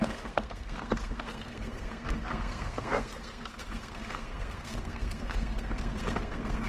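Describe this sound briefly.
Electric enduro mountain bike ridden over a rough trail: a constant run of sharp knocks and rattles from the bike over a steady low rumble of tyre and wind noise.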